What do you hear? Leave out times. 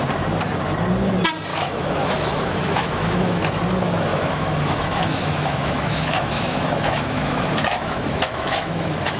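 Lorry engine running steadily as the loaded truck pulls away down a gravel road, with scattered knocks and rattles from the body.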